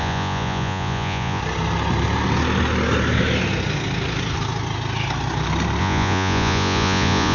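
Case 580K backhoe loader's diesel engine running steadily while the front loader bucket works loose earth and the machine backs away.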